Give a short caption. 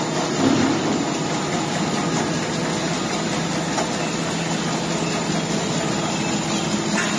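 Twin rotary paper roll-to-sheet cutting machine running steadily: a dense mechanical drone with a constant low hum, as the paper web feeds over its rollers.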